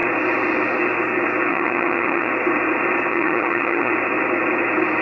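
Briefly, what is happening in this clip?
Icom HF transceiver's speaker giving out a steady hiss of 80-metre band noise and static, tuned to 3.795 MHz, with no clear voice coming through. The sound is cut off sharply above the voice range by the receiver's filter.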